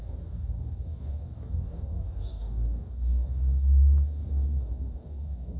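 Low outdoor rumble that swells and peaks a little past the middle, with a faint bird chirp just before the swell.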